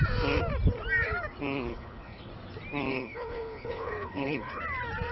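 White stork nestlings giving a string of short, rising-and-falling begging calls.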